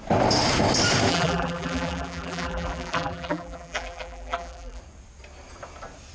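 A burst of metal rattling as a heavy steel chain is handled and moves, fading over a couple of seconds, then a few separate clanks of the chain.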